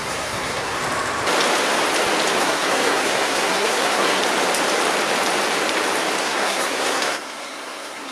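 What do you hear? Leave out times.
Heavy rain hissing steadily.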